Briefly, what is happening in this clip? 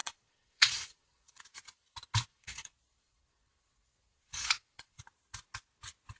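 A crumpled magazine sheet being tapped and dabbed onto wet spray paint, giving an irregular run of soft paper taps and crinkles.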